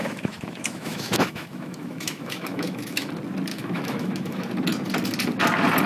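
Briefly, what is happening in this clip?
Hard plastic wheels of a toddler's ride-on toy truck rolling and rattling over a concrete driveway, a steady rumble full of small clicks.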